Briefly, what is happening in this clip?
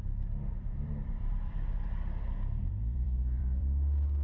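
Ford Sierra Sapphire RS Cosworth's turbocharged 2.0-litre four-cylinder engine heard from inside the cabin while driving. The revs fall and rise several times over steady road noise.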